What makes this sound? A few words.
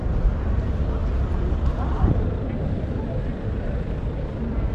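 car engine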